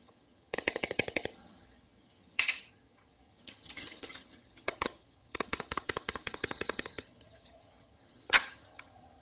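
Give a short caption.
Plastic toy kitchen pieces clicking and clattering as they are handled and set down on a wooden floor, in scattered single clicks and several runs of quick rattling.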